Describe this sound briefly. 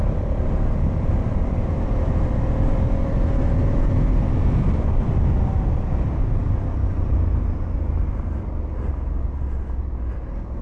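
Honda Africa Twin adventure motorcycle riding along a gravel track, its engine running at a steady cruising pace under heavy low wind rumble on the microphone.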